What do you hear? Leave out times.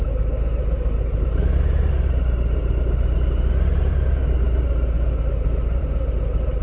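Harley-Davidson V-twin engine running while the motorcycle is ridden.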